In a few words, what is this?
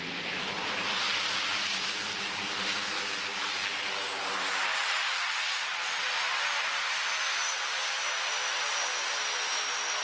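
turboprop aircraft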